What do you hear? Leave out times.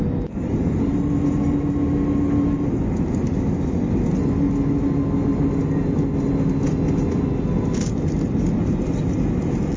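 Jet airliner cabin noise beside the wing on approach.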